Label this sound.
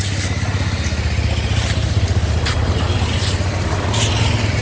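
vehicle engine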